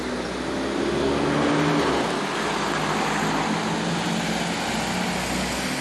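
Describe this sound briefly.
Car engine and road noise from a moving vehicle, with the engine note shifting as it drives.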